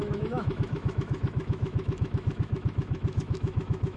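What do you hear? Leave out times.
Small inboard engine of a motorized outrigger boat (bangka) running steadily under way, a rapid even chugging.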